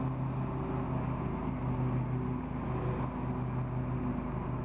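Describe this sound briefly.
Riding lawn mower's engine running steadily under way, holding an even, unchanging note.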